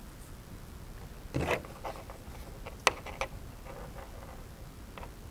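Hand-handling sounds of string being pulled and knotted around a small wooden branch: a brief rustling pull about one and a half seconds in, then a sharp click about two and a half seconds in followed by a few light ticks.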